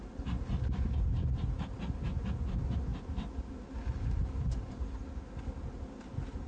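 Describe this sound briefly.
Honeybees buzzing over an open hive.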